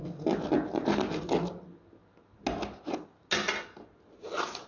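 Knife slicing through the label, tape and cardboard of a shipping box in a quick run of short scraping strokes, then a few separate cardboard scrapes as the box flaps are pulled apart.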